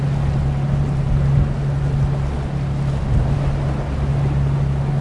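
Boat engine running steadily with a constant low drone, under the rush of water and wind buffeting the microphone.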